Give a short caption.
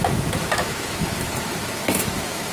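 About five light clicks and taps, spaced irregularly, as wires, connectors and a screwdriver are handled on an opened solar inverter's circuit board and metal chassis, over a steady background hiss.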